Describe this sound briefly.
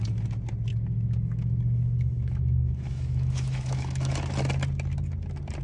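Crinkling and rustling of a foil burrito wrapper and paper takeout bag being handled, in short scattered crackles.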